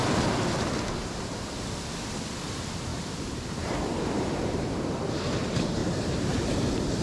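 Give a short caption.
Ocean surf washing in steadily, with wind buffeting the microphone.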